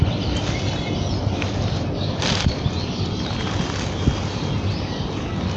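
Outdoor ambience among grass and weeds: faint bird calls over a steady background, a brief rustle of grass about two seconds in, then a dull thump just after it and another about three and a half seconds in.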